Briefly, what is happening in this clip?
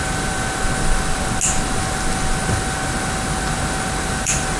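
Rubber track links from a Tamiya track set being handled and pressed together by hand.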